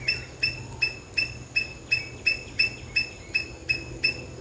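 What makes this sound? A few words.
animal call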